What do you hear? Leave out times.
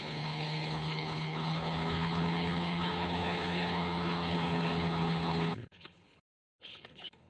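Small motorcycle engine held at high revs while the rear tyre spins in a burnout.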